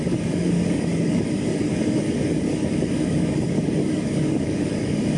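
Steady mechanical drone of a ship's engines and machinery, with a low hum over a constant rushing noise.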